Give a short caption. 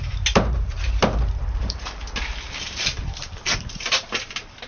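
Irregular sharp knocks and clatter of bricks being struck and pulled loose from a half-demolished brick porch pier by hand.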